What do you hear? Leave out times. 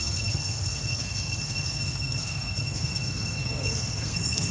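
Forest ambience dominated by a steady high-pitched insect drone of two constant tones, over a steady low rumble.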